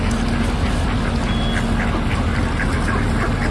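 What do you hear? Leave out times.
Mallard ducks quacking in repeated bouts of quick calls, over a steady low hum and background noise.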